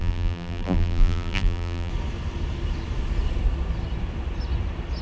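Steady low rumble of outdoor background noise, with a brief falling squeak about a second in. No hiss of air escaping from the tire is heard: the leak seems to have stopped for now.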